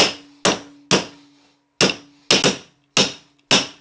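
A hammer striking a carpet tucker about nine times in sharp, uneven blows, roughly two a second, driving a stair runner down into the crease of the step.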